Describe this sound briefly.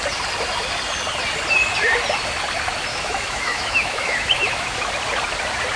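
Forest ambience.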